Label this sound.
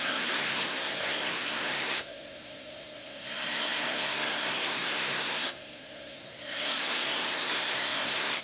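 buffing wheel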